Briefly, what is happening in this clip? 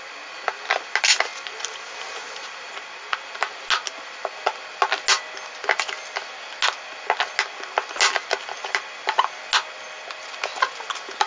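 Scattered sharp clicks and knocks as a loaf of charcoal soap is cut into bars with a wooden single-wire soap cutter and the loaf and cut bars are handled on a plastic board.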